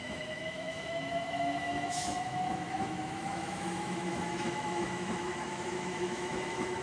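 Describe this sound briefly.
London Overground Class 378 electric train pulling away along the platform. Its traction motors whine in a smooth, steady rise in pitch as it accelerates, over the rumble of wheels on the rails.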